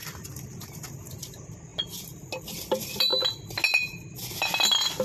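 Glass liquor and beer bottles clinking against one another as they are pulled out from under a wall and gathered up. It is a string of sharp, ringing clinks, loudest from about three seconds in to near the end.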